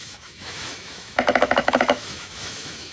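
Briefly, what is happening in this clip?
Typing on an EPOMAKER GK61XS 60% mechanical keyboard fitted with lubed InvoKeys Matcha Latte switches.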